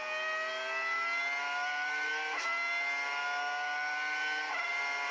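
Ferrari Formula 1 V10 engine at high revs under acceleration, its pitch climbing through the gears. It upshifts twice, about halfway through and near the end, and each shift drops the note before it climbs again.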